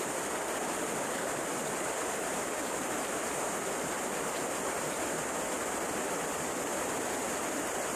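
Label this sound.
rushing noise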